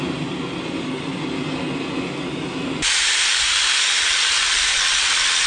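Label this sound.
angle grinder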